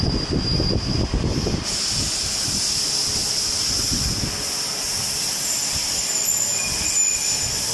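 CNC machine and autoloader running in a workshop: a steady, high-pitched mechanical hiss. Low, irregular rumbling noise on the microphone fills the first two seconds.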